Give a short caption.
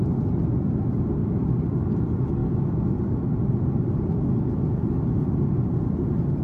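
Cabin noise of an Airbus A330-200 with Pratt & Whitney PW4000 turbofans in flight: a steady, deep rush of airflow and engine noise at an even level.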